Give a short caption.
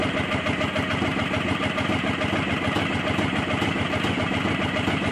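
A 2005 Honda VTX 1300's V-twin engine idling steadily while warming up from cold in winter.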